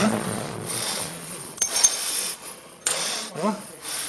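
A small hard object dropped into a glass ashtray, clinking a few times in quick succession as it bounces and settles, about two seconds in.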